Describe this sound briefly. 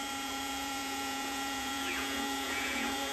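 CNC machine spindle milling an aluminium plate with an end mill.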